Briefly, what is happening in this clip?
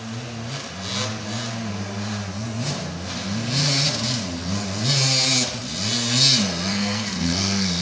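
Enduro dirt bike engines revving on a forest trail, the pitch rising and falling again and again as the riders work the throttle.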